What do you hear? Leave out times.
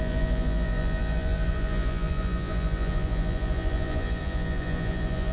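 Steady, unchanging engine drone with a deep rumble and a few held tones.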